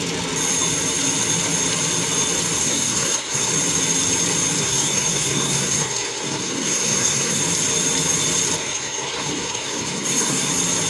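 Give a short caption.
Tap water running steadily into a plastic dish-soap bottle and a stainless steel pot in the sink, the soapy water foaming up.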